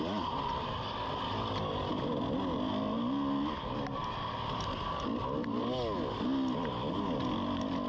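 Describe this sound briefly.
Dirt bike engine under riding, its pitch repeatedly rising and falling as the throttle is opened and closed along a rough trail. A few sharp knocks cut through now and then.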